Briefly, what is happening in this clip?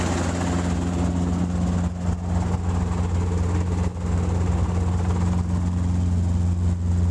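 Robinson R22 helicopter's piston engine and rotor running at takeoff power, heard from inside the cabin as it lifts off and picks up airspeed.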